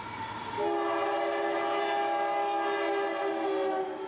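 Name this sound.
train horn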